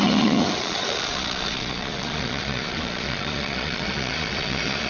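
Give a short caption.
Hummer H2's V8 engine revved hard in repeated bursts, dropping back to idle between them, as its wheels spin and churn through deep mud and water without getting free.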